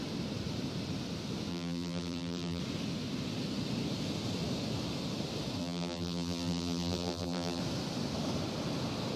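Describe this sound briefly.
Ocean surf breaking on a sandy beach.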